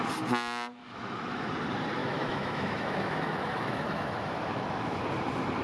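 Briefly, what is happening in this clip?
Heavy trucks driving past one after another, their diesel engines and tyres making a steady din.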